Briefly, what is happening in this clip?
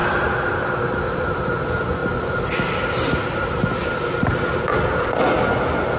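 Scattered sharp pops of a plastic pickleball off paddles and the court, about nine in all at irregular intervals, each ringing out with a long echo in a large indoor hall.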